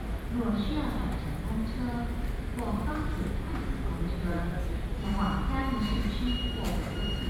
Chiayi Station, THSR, Chiayi County - Station platforms
Train stops, Through trains, Sony PCM D50 + Soundman OKM II
Taibao City, Chiayi County, Taiwan